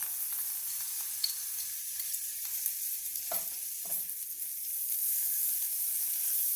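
Chopped fresh coriander sizzling in hot oil in a kadhai with the mustard-seed, hing and turmeric tempering, being stirred with a spatula. A steady hiss with a few short sharp clicks, growing louder about two-thirds of the way through.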